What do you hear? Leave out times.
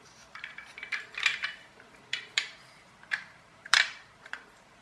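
Metal body shell and chassis of a small toy car clinking and scraping together in the hands as they are fitted back into place.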